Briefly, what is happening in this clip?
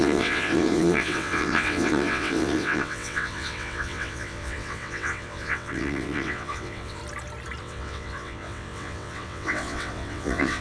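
A 1983 American Standard Cadet toilet flushing through its tilt flush valve.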